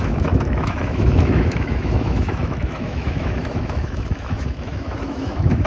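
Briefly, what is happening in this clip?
Wind rushing over the microphone of a mountain bike riding fast down a dirt trail, with a steady rumble and scattered sharp clicks and rattles.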